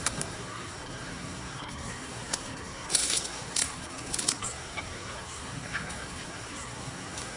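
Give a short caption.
Blue jay flying in to a platform feeder.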